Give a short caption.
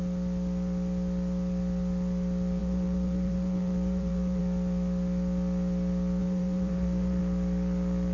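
Steady electrical mains hum: one strong low tone with a ladder of overtones above it, holding an even pitch and slowly growing louder.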